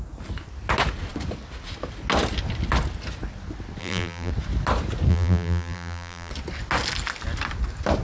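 Sharp, irregular clacks of stone knocking on stone as masons set rock into gabion walls, about six strikes with the loudest near two and a half seconds in, over a low rumble of wind on the microphone.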